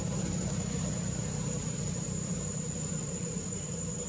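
An engine idling steadily with a low, even rumble, and a steady high-pitched insect whine above it.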